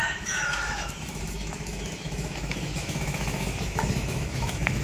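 A rooster crows briefly in the first second, then a low steady drone grows louder, with a few sharp clicks near the end.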